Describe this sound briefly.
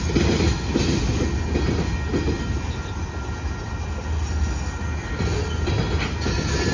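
Norfolk Southern freight train's covered hopper and tank cars rolling past a grade crossing: a continuous rumble of steel wheels on rail, with irregular clicks and clunks.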